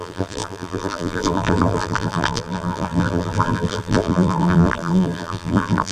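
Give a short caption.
Underwater water noise picked up by the camera, swelling and fading in several surges, with scattered sharp clicks.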